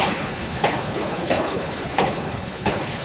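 Footsteps of a person walking at a steady pace on a paved path, heard close to the microphone as regular soft thuds, about three every two seconds.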